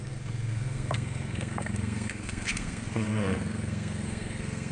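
A fork clicking a few times against the shell of a boiled mud clam and the plate as the clam is pried open, over a steady low hum.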